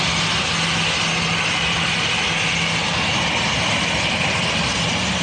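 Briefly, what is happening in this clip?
Four jet engines of an Airbus A340 airliner running at low taxi power as it rolls slowly past: a loud, steady whine and rush with a constant low hum underneath.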